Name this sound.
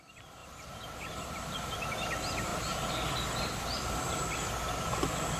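birds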